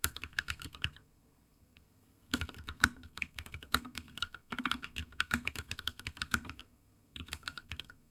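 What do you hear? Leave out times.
Typing on a KEMOVE 61 SnowFox 60% mechanical keyboard fitted with hand-lubed (Krytox mix) Gateron Red linear switches and modded stabilizers: fast runs of keystrokes broken by short pauses several times.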